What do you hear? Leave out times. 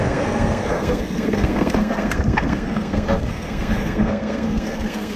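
Full-suspension mountain bike ridden fast over a bumpy dirt trail: wind buffeting the microphone, with scattered knocks and rattles from the bike and tyres over the ground.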